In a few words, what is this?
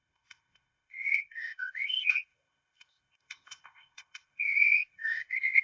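shama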